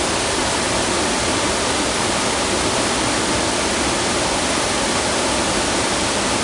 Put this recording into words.
The sound of waterfall, Zoom H2n MS+XY +Spatial audio